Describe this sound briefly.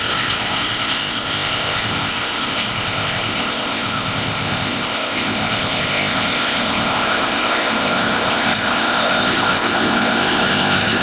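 Parked truck's engine idling, a steady low hum heard from inside the cab, growing gradually louder, with a few faint clicks.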